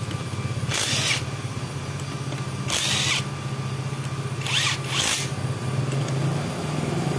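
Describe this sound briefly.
Hand tools working the crankcase bolts of a Honda Megapro engine.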